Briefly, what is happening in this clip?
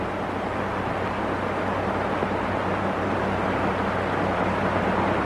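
Steady hiss with a faint low hum from a worn old film soundtrack, growing slowly louder.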